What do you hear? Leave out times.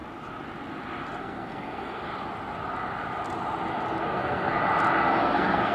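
Airbus A330-200 airliner's twin jet engines on final approach to landing.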